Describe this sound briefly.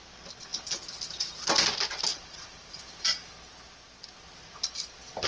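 Small objects being handled on a wooden dresser: rustling and light clicks.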